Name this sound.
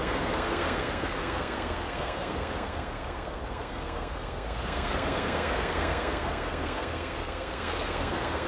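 waves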